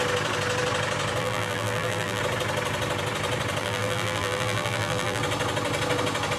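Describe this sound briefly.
Einhell TC-SS 405 E electric scroll saw running at a low stroke speed, its spiral blade moving rapidly up and down as it cuts through plywood: a steady, fast chatter.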